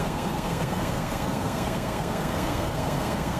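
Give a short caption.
Electric racing motorcycle at speed, heard from an onboard camera: steady wind and road rush with the electric drive's high whine.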